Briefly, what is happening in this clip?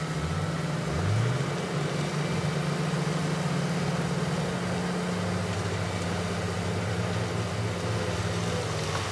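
Heavy diesel engines of a dump truck and wheel loader running, the truck's engine revving up and down several times as it raises its bed to tip a load of broken rock.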